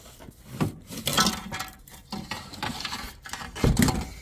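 Metal slide-out roller being worked loose and pulled out from under an RV slide-out room: irregular metallic clanks, rattles and knocks, with a heavy thump about four seconds in.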